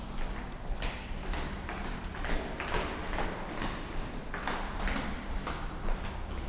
Slovenska ulica, Maribor, Slovenia - stairs, descending, steps